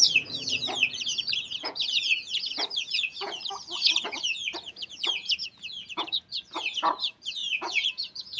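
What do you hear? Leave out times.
Aseel chicks peeping nonstop in a dense chorus of short, high, falling calls.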